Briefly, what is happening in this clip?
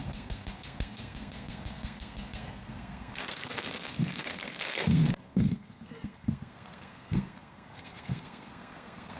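Kitchen prep sounds by hand.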